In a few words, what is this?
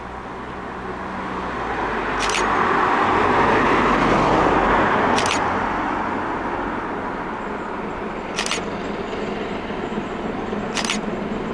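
steam train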